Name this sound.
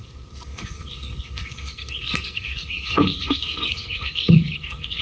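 birds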